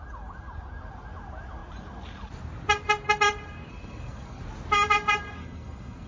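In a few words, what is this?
horn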